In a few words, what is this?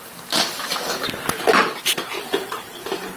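plastic cups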